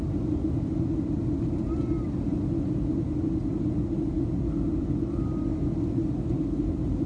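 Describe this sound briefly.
Steady cabin noise of a Boeing 737 airliner in descent: the jet engines and the rush of air past the fuselage make one unbroken roar, heaviest in the low range.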